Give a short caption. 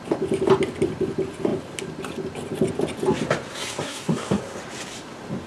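Painting knife scraping and tapping oil paint onto an MDF panel: a run of short scrapes and clicks.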